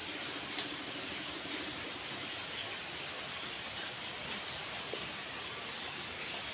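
Insects, crickets, making a steady high-pitched drone, with a faint click about half a second in.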